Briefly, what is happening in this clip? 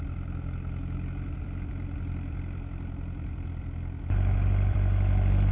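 Ursus C-355 tractor's three-cylinder diesel engine running steadily under load while pulling a disc harrow.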